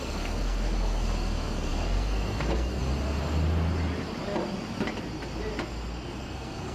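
Steady rumbling noise of a busy street-food stall, with a few sharp clicks about halfway through and faint voices in the background.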